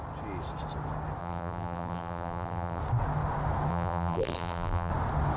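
A golf club swishes through a full swing and strikes the ball with one sharp crack about four seconds in, over a steady background hiss.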